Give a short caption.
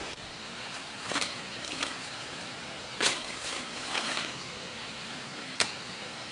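Thin bamboo strips being split and handled.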